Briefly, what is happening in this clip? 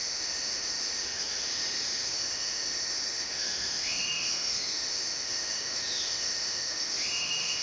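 Steady high-pitched drone of a rainforest insect chorus.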